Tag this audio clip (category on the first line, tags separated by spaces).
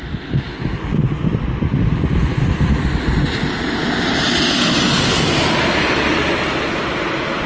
Soundscapes > Urban
car city driving tyres